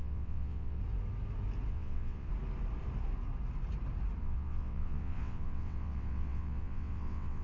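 Engine and tyre noise of a 2001 Honda Civic with a VTEC engine, heard from inside the cabin while driving: a steady low rumble.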